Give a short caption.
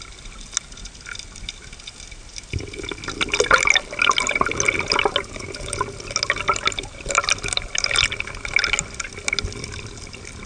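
Water sounds around an underwater camera.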